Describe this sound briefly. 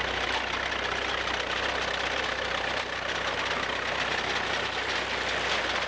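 1939 Fordson N tractor's four-cylinder side-valve engine running steadily under load while pulling a working binder, with the binder's mechanism clattering along with it.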